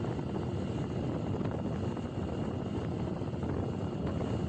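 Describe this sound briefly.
Motorcycle engine running steadily at road speed, mixed with the rush of wind on the microphone, a loud, even noise that never lets up.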